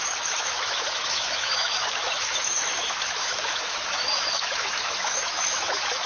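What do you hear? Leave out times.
Shallow rocky creek running over stones, a steady rush of water, with short high bird chirps now and then.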